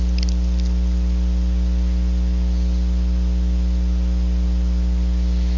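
Steady deep electrical mains hum with its stack of overtones, picked up in the recording's microphone line, unchanging throughout; a faint mouse click right at the start.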